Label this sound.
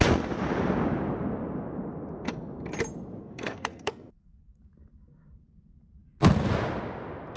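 rifle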